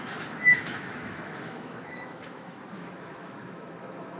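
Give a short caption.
Minivan being backed down off a car trailer, an engine running steadily throughout.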